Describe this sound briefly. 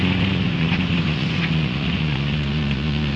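Honda Grom MSX125's 125 cc single-cylinder engine, heard on board.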